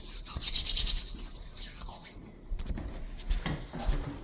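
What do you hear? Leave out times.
A hand stroking and rubbing a cat's fur: soft scratchy rubbing.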